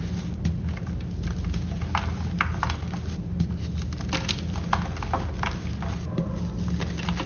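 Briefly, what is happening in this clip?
Hands crushing a block of dry reformed sand with a chalky crust: irregular crisp cracking and crunching, with loose sand crumbling and trickling.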